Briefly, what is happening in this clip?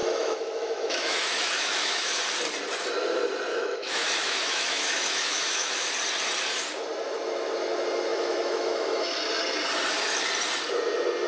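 Radio-controlled full-metal model Abrams tank driving and pivoting: its drive motors and gearboxes whir and its metal tracks grind on the wooden floor in about three spells, over a steady hum.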